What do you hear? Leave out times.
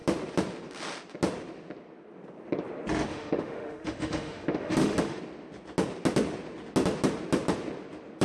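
Aerial fireworks display.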